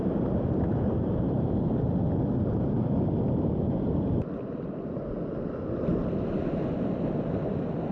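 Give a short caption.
River rapids rushing close around a whitewater kayak, a steady rush of moving water.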